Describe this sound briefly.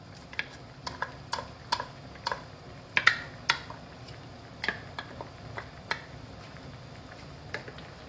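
Wooden spatula clicking and knocking against a bowl and a non-stick pan while chopped green onion is scraped in and stirred through mapo tofu.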